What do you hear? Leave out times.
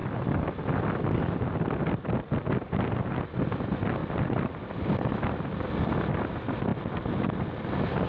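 Wind buffeting the microphone: a heavy, gusting rumble that swells and dips irregularly throughout.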